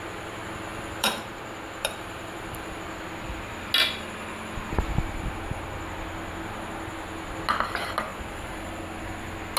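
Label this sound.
spoon and bowl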